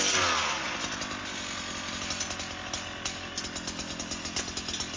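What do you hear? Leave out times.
Small petrol engine of a handheld soil auger being started.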